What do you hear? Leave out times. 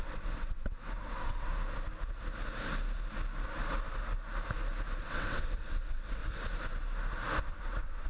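Wind buffeting the microphone as a skier runs down a groomed slope, a heavy steady rumble.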